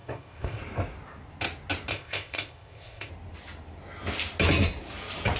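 Metal tire-changing tools clicking and knocking against a motorcycle wheel rim while a tire bead is levered on by hand: a quick run of clicks about one and a half seconds in, then a few heavier knocks near the end.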